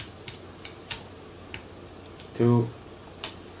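Hex keys ticking lightly against the mount's metal bolts as the screws are tightened, a handful of faint, scattered clicks.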